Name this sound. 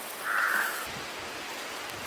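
ladle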